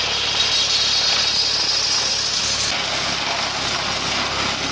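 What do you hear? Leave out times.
Engines of farm machinery running steadily.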